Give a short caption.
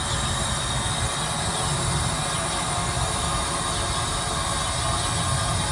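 Heat pump outdoor unit giving a steady low hum.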